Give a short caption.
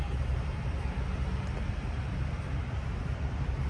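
Diesel running steadily from a pump nozzle into a truck-bed auxiliary fuel tank, a constant rushing, over a low engine rumble.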